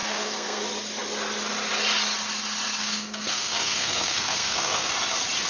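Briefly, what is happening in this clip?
Hand-held plasma torch cutting steel plate with a loud, steady hiss, finishing a cut that the CNC plasma table left incomplete.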